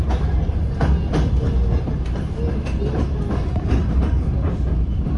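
Inside a DR1AM diesel multiple-unit train in motion: a steady low rumble, with the wheels clacking over rail joints at uneven intervals.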